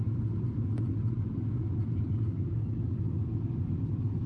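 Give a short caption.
Jet airliner cabin noise from a window seat over the wing on approach: a steady low rumble of the engines and airflow, with no change throughout.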